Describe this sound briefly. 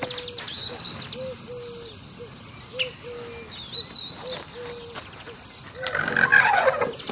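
Outdoor animal calls: a short low call repeated over and over.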